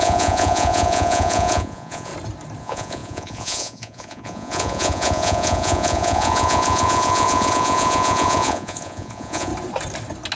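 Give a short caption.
Electric sewing machine stitching through paper: it runs with a fast, even needle rhythm and a steady whine, stops.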